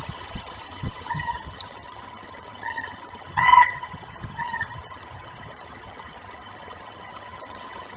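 A series of short, honk-like animal calls, each a brief rise and fall in pitch, with one much louder call about three and a half seconds in. A few soft low thumps come near the start.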